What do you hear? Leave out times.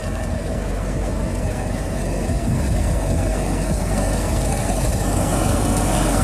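Self-propelled swather cutting spring oilseed rape, its diesel engine and header running steadily.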